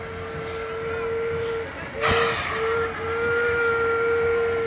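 A vehicle horn sounding one long, steady whistle-like note, broken by a few short gaps in the middle. About two seconds in, a short rushing whoosh of a propane flame burst from the fire-shooting art car cuts across it.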